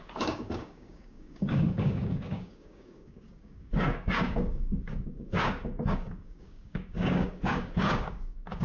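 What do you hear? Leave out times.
A flat tool scraping acrylic paint across the surface of a painting in short strokes.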